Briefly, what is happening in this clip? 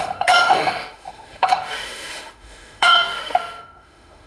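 A man straining through repetitions of a heavy shoulder lift.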